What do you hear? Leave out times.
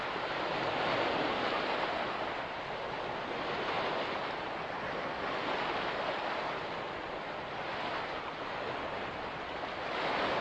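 Small waves washing in.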